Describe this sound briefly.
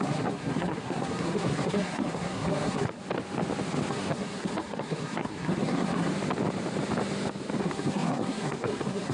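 Motorboat engine running steadily at towing speed under heavy wind buffeting on the microphone, with the rush of the boat's wake.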